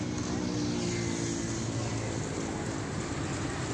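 Steady road traffic noise, with one vehicle's engine hum standing out for the first two seconds or so before fading.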